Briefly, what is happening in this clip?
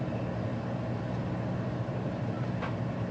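Steady mechanical hum, unchanging throughout, with a few faint clicks scattered through it.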